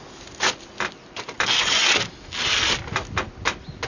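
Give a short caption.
Roll of bitumen roofing felt being handled and rolled back up: stiff crinkling, crackling and scraping in irregular bursts with short quiet gaps.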